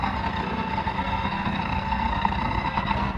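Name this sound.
RC car engine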